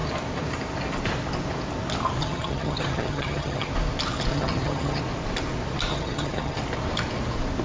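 A person chewing a mouthful of stir-fried noodles, with scattered sharp clicks of a metal fork against a ceramic plate.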